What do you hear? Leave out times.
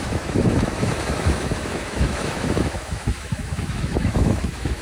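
Wind buffeting a phone microphone in uneven gusts as the camera moves down a ski slope, over the hiss of skis sliding on packed snow.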